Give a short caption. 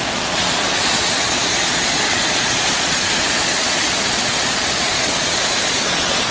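Waterfall pouring down a steep rock slab: a steady, unbroken rush of falling water.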